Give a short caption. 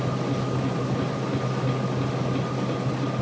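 Burrell 7nhp single-crank compound steam traction engine belt-driving a Marshall threshing machine: a steady, even humming and whirring from the running machinery.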